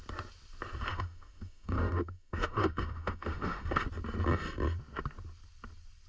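Irregular footsteps crunching and scraping over dry leaves, twigs and stones on a rough path, over a steady low rumble of wind on the microphone.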